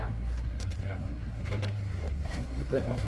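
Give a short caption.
1943 Willys MB's four-cylinder flathead engine running as it crawls over rock, its low note rising and falling, with people's voices talking over it at intervals.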